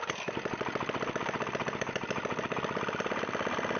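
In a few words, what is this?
small engine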